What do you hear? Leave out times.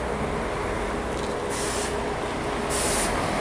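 Street noise with a large diesel tour coach running close by: a steady, dense engine and traffic rumble.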